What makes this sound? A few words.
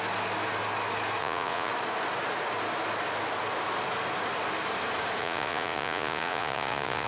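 diesel railcar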